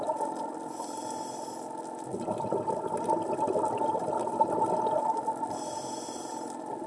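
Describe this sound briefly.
Scuba diver's breathing recorded underwater through a regulator.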